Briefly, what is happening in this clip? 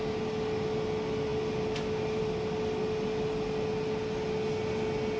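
Plastic egg-tray moulding machine running with a steady mechanical hum.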